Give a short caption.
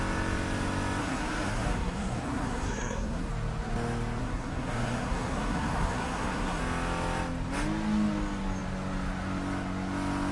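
BMW E46 race car's straight-six engine heard from inside the cabin at high revs on track, its pitch climbing and falling with the throttle through the corners.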